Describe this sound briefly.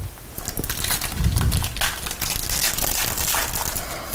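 A 2017 Chronicles Baseball trading card pack being torn open by hand.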